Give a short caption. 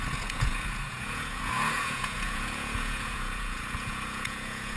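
Enduro dirt bike engine heard from on the bike.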